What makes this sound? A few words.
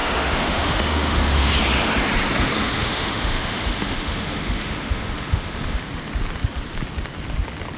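rain and wind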